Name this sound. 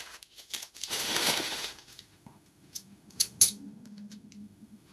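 plastic bag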